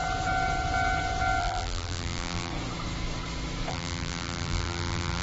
忠義里, Zhongli Dist., Taoyuan City - in the Railroad Crossing
Factory sound, Cicada cry, Traffic sound, The train runs through, Railroad Crossing